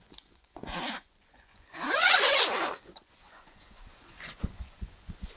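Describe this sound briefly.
Fabric and bedding being handled on the floor of a tent-like photo hide: rustling.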